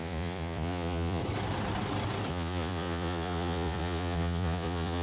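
Street traffic noise: a steady low engine hum under a hiss of vehicles. It grows louder about half a second in.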